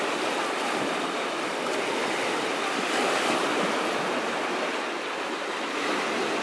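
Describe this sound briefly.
Small sea waves washing in, a steady surf sound that swells slightly now and then.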